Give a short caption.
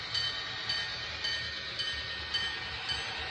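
The sound system in an HO-scale MTH GP38-2 model diesel locomotive plays a diesel engine running through its small onboard speaker, a steady, tinny hiss and hum.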